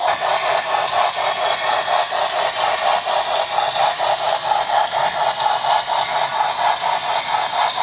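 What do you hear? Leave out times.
Sound decoder of a Broadway Limited Imports Great Northern S-2 4-8-4 model steam locomotive playing rapid, steady exhaust chuffs, synchronized with the driving wheels, through its small onboard speaker as the model runs.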